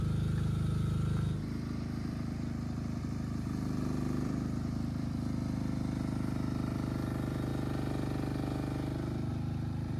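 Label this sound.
construction machine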